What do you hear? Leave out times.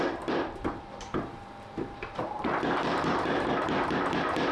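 Hammer blows on red-hot steel on an anvil during knife forging.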